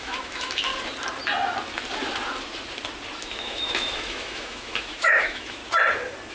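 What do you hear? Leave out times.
House crows cawing.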